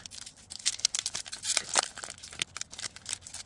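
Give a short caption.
A foil trading card pack (Select AFL Footy Stars 2024) being torn open by hand.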